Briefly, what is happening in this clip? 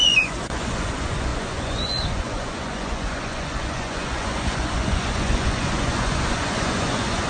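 Surf breaking and washing up on the shore.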